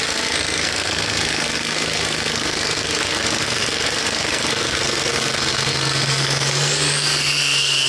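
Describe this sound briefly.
Turbocharged International pulling tractor's engine making a full pull with the sled.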